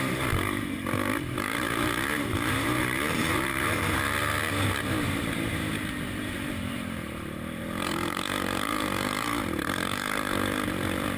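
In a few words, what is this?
ATV engine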